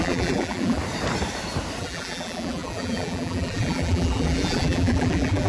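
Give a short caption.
Freight cars of a CSX intermodal train rolling past close by: a steady rumble of steel wheels on rail, with the loudness swelling and dipping slightly as the cars go by.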